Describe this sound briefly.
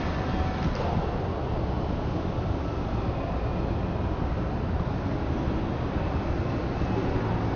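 Steady low rumbling ambience of a large indoor shopping mall.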